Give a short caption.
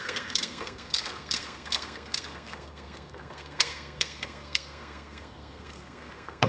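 Socket ratchet wrench clicking in quick runs while bolts are undone with a 19 mm socket, among a few sharp metal tool knocks.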